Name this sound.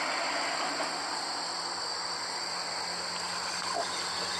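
insects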